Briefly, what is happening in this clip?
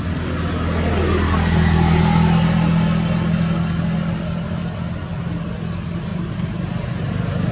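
Motor vehicles going past.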